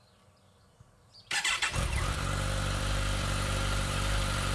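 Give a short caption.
Kawasaki ZX-14R SE's inline-four engine through its stock exhaust mufflers.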